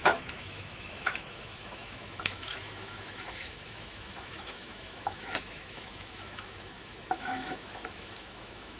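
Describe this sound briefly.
Ghee sizzling softly in a nonstick frying pan while a wooden spatula scrapes out roasted coconut.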